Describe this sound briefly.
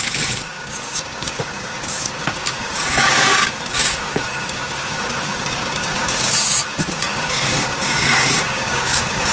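Wood lathe spinning a wooden stair baluster while a hand turning chisel cuts into it, giving a scraping, rasping cutting sound over the lathe's steady hum.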